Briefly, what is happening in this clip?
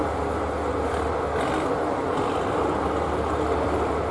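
Steady drone of a patrol ship's engines running, heard from on deck.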